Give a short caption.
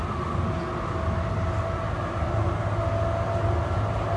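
Light-rail car of a Denver RTD train running on the track, heard from inside the car as a steady low rumble.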